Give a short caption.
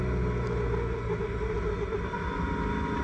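Onboard sound of a Locost club race car's engine running hard, its pitch stepping down and up several times as the driver works through the gears.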